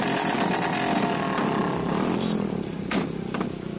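Royal Enfield single-cylinder motorcycle with an aftermarket exhaust running loudly with the throttle blipped, easing off after about two and a half seconds. Two sharp cracks about half a second apart follow near the end.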